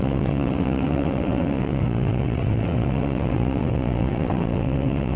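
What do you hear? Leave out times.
Demolition excavator fitted with a DEMAREC hydraulic shear, its engine and hydraulics running with a steady drone.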